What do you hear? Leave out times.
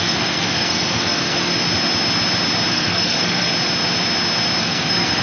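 Cessna 172 Skyhawk's piston engine and propeller running steadily at climb power, with a constant drone of engine and airflow noise and a thin steady high whine.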